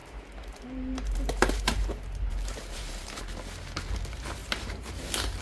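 Inflatable air-column plastic packaging being handled, crinkling and rustling with scattered sharp clicks.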